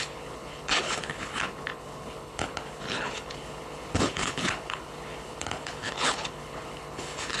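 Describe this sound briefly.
Long fingernails tapping and scratching on a stack of tarot cards.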